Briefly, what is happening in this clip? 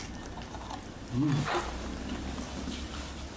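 Eating sounds: chewing, with a spoon clicking against bowls.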